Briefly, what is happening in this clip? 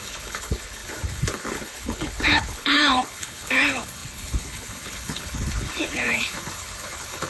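Steady rainfall in a thunderstorm, with low thumps from wind and handling on the phone's microphone.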